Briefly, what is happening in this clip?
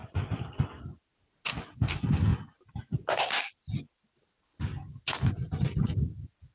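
Indistinct speech in three short bursts.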